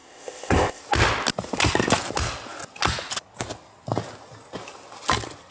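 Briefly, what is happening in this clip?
Firewood being split by hand on a chopping stump.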